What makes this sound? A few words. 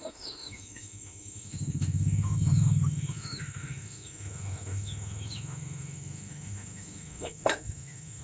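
bird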